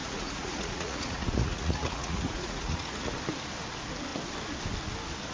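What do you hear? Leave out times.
Water rushing steadily down a concrete river channel and over a small step in its bed.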